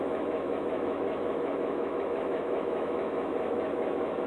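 A steady mechanical hum with an even hiss, several steady tones held underneath, unchanging throughout.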